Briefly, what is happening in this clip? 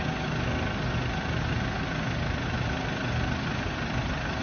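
Diesel engine of an Aimix AS-2.0 self-loading concrete mixer truck running steadily.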